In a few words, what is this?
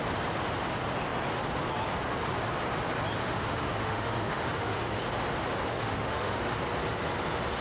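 insects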